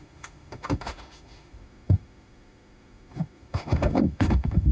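Stiff printed card backdrops of a magnetic play set being handled and shuffled over its plastic carrying case, with faint rustling and light taps. There is one sharp tap about two seconds in and a cluster of rustles and taps near the end.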